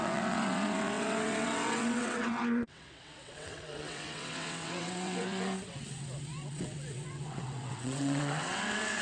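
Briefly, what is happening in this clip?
Historic rally cars passing one after another, their engines revving hard under acceleration, with the pitch climbing and dropping through repeated gear changes. The sound breaks off abruptly several times between passes, the first pass being a Ford Anglia.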